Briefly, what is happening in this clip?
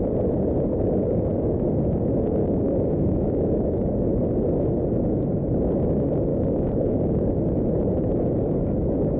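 Steady rumble of wind buffeting and road noise on the microphone of a camera mounted on a moving vehicle, at a constant level.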